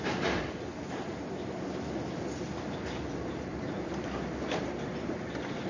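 Steady rumble of tunnel car wash machinery, with a couple of sharp clanks and a brief high hiss about halfway through.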